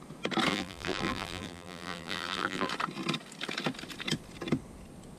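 A pick mattock chopping into hard, stony trail dirt: a series of sharp metal-on-stone strikes, about half a dozen, with gritty scraping of soil and rock between them.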